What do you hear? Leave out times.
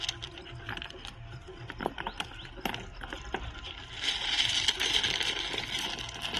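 Footsteps on loose gravel and broken stone.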